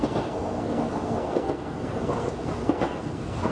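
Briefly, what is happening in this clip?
Tobu Koizumi Line local electric train running along the line, heard from the front of the train: a steady rumble of wheels on rail with the clickety-clack of rail joints.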